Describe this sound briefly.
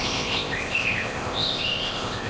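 Outdoor ambience of birds chirping.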